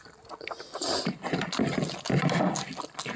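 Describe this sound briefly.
Close-miked chewing and wet mouth sounds of a person eating big handfuls of rice and curry.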